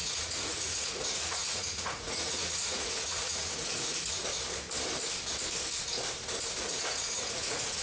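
Beads pouring through the pins of a wooden quincunx (Galton board): a continuous clatter of many small beads clicking against the pins and dropping into the bins.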